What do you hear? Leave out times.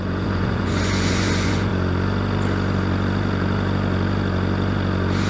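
Honda CBR600RR's inline-four engine idling steadily.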